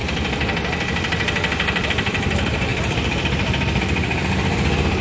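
A vehicle engine idling steadily with a fast, even clatter, slowly growing louder.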